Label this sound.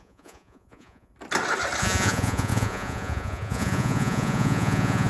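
lawn tractor engine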